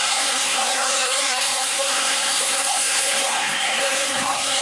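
Several 1/5-scale gas RC trucks' small two-stroke engines buzzing together, their pitches rising and falling as the drivers throttle on and off around the track.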